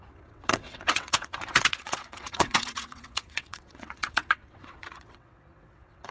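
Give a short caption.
Car tyre rolling over and crushing brittle white plastic.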